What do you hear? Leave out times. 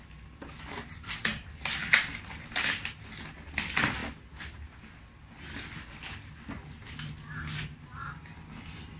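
A cardboard box being torn open by hand: its sealing tape and flaps ripping and crackling in an irregular run of sharp rips.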